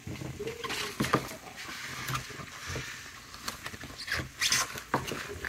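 Rubber-gloved hands squeezing and wringing dye-soaked fabric in a plastic tub: faint, irregular wet squishing and rubbing, with a brief squeak about half a second in.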